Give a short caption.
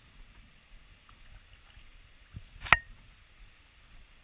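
Angler's fly-fishing gear and clothing being handled close to the microphone: a few sharp, isolated clicks.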